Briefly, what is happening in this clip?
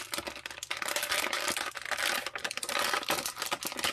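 Action figure's plastic packaging tray crinkling and crackling as it is handled and pulled apart.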